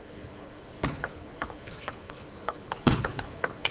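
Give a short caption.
Table tennis rally: the celluloid ball clicking sharply off rackets and table in quick succession.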